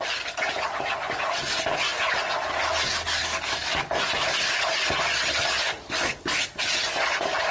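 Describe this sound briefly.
A spoon stirring and scraping thick flour-and-milk dough in a plastic mixing bowl.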